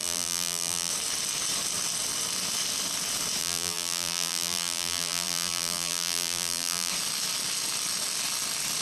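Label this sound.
arc welder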